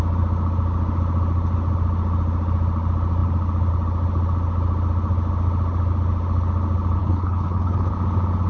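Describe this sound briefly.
Cessna 182T's six-cylinder Lycoming piston engine and propeller droning steadily.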